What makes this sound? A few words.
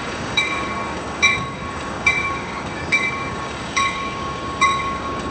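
train horn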